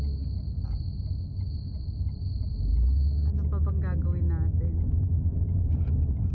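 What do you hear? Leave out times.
Low road rumble inside the cabin of a moving car.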